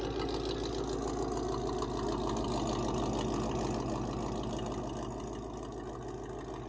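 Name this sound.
truck engine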